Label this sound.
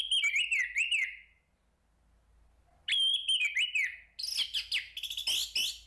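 thrush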